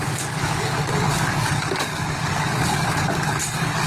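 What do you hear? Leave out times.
Portable concrete mixer running steadily: its small engine drones while gravel and wet concrete churn and rattle in the turning drum. Shovelfuls of gravel scrape and clatter as they go in, making frequent short knocks.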